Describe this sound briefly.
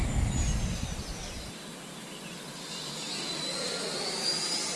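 Whine of an E-Flite F-16 Viper model jet's 80mm electric ducted fan on fly-bys.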